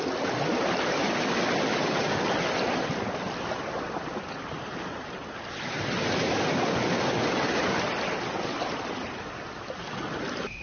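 Ocean surf washing onto a sandy beach: a steady rush of water that swells twice, the second swell louder and peaking about six to seven seconds in, then fading. It cuts off shortly before the end.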